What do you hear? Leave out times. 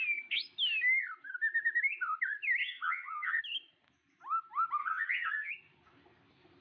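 White-rumped shama (murai batu) singing.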